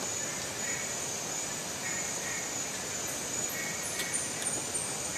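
Insects calling steadily in the background: a constant high-pitched trill with short chirps repeating lower down, and a couple of faint clicks.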